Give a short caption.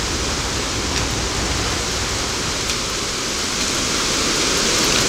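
Steady rushing outdoor ambience, an even hiss like wind, with no distinct bird calls.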